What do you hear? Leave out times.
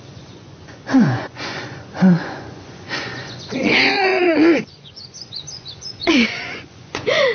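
Soft birdsong chirping in the background, broken by several short wordless voice sounds from the characters, exclamations and sighs that mostly fall in pitch.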